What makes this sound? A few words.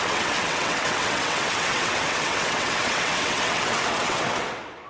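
firecrackers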